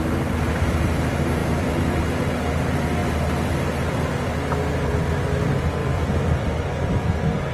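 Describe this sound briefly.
Heavy diesel earthmoving machinery running with a steady low rumble.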